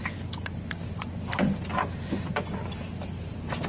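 A pig eating watermelon on a wooden deck: scattered clicking crunches of chewing and hoof taps on the boards, with two louder snaps about one and a half and two seconds in.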